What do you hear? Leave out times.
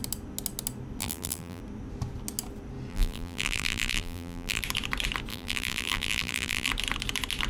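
Typing on a Polaris 60% mechanical keyboard with lightly lubed Hippo linear switches and GMK Olivia keycaps.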